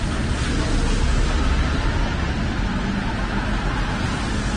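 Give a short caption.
Road traffic passing on a wet city street: car tyres hiss on the wet tarmac over a low rumble.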